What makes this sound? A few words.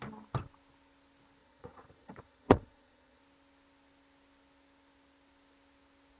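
handling noise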